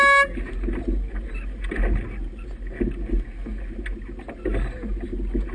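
A single horn blast of about a second, starting with a short upward swoop, sounded from the race committee boat to mark a sailboat finishing the race. After it there is wind noise on the microphone and choppy water.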